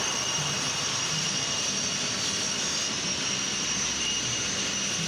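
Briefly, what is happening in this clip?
Engine-driven corn sheller running steadily.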